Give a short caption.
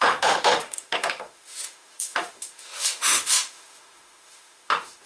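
Irregular wooden knocks and clunks as wooden blocks and hand tools are handled, set down and knocked on a wooden workbench, some in quick clusters.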